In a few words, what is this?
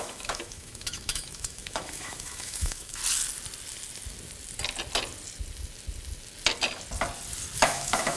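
frying pan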